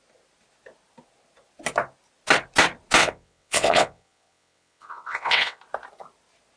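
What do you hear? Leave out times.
Cover plate of an old mortise room-door lock being pressed onto the lock case: irregular hard clicks and clacks.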